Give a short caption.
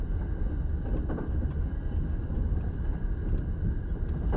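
Shinano Railway SR1 series electric train running at speed, a steady rumble of wheels on rails with irregular clicks and knocks from the track and a steady high tone.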